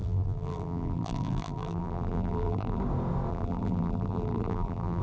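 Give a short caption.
Audi S3 Sportback's turbocharged 2.0-litre four-cylinder (ABT stage 1 tune), heard from inside the cabin: it idles steadily at a standstill.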